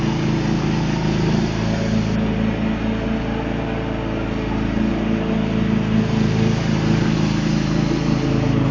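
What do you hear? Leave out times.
John Deere riding lawn mower engine running steadily while mowing.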